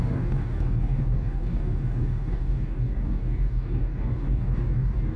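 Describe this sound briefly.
Steady low rumble of a car driving along a city avenue, engine and tyre noise heard from inside the cabin.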